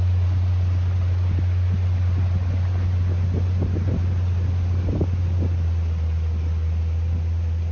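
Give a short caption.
Boat motor running with a steady low drone as the boat moves across the water.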